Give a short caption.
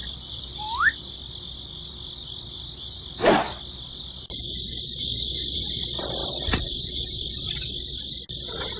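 A miniature wheat thresher model, driven by a small electric motor, runs with a steady hum and a noisy rattle.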